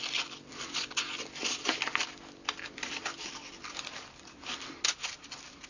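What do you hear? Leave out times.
A sheet of sandpaper rustling and scratching as it is wrapped tightly around a wooden sanding drum by hand and its ends pushed into a slot in the drum, in an irregular run of crinkles and small clicks.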